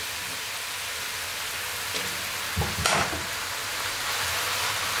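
Onions, red peppers and chicken breasts sizzling steadily in a cast-iron Dutch oven, with a brief knock about three seconds in as the pieces are arranged with a wooden spatula.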